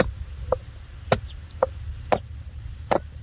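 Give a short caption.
Cleaver chopping peeled sugarcane into chunks on a wooden cutting board. First come four longer, rougher strokes.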